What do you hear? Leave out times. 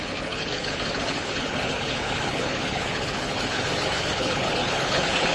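Old GAZ-53 truck engine running.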